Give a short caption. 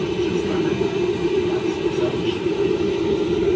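Steady running rumble of a city tram, heard from inside the passenger car.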